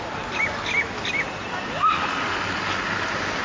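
Birds calling over outdoor background noise: three short chirps in quick succession, then one louder call about one and a half seconds in.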